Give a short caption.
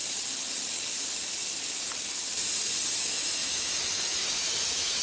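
Steady high hiss with a faint low hum from an auto nylon zipper slider mounting machine standing powered up, its compressed air supply on and its vibrating slider hopper running.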